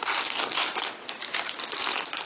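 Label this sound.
plastic packaging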